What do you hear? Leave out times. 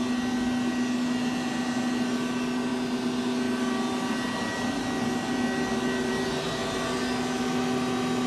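CNC lathe spindle and 8-inch chuck spinning under power.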